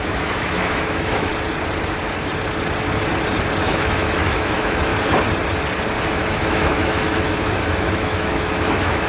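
An engine running steadily with a constant whine, under a dense rush of wind and water.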